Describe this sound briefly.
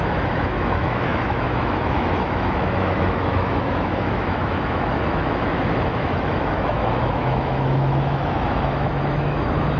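Steady outdoor traffic noise.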